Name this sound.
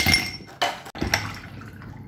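glass and ice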